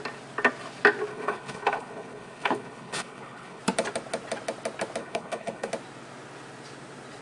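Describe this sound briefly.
Scattered clicks and knocks of handling inside an antique weight-driven shelf clock as a nylon weight cord is threaded over its pulley.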